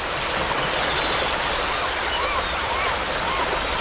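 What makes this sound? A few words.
stream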